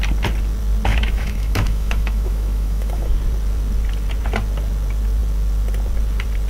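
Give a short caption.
Irregular keystrokes on a computer keyboard, typing out a spreadsheet formula.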